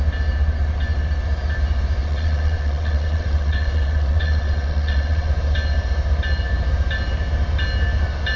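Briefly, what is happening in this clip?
Norfolk Southern freight train rolling past with a steady low rumble from the diesel locomotives and cars.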